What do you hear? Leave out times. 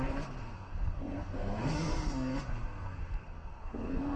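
KTM 150 two-stroke dirt bike engine revving up and down over and over.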